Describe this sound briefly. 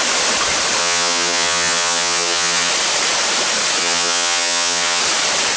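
Waterfall splashing into a rock pool.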